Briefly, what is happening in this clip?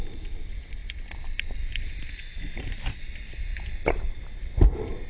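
Underwater sound picked up through a camera housing: a steady low rumble of moving water with scattered clicks and a few louder knocks and thumps.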